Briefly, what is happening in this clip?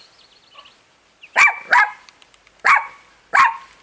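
A dog barking off and on.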